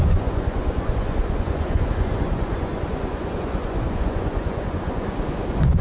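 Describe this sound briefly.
River water sloshing and splashing around an action camera held at the surface, with heavy bumping and wind buffeting on the microphone.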